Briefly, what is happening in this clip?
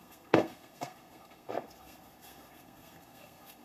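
Wooden rolling pin being rolled over bread dough on a table.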